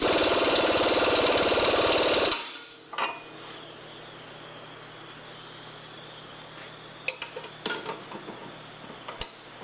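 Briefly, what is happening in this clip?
Impact wrench with a 24 mm socket hammering the trailing-arm bolts tight at the differential.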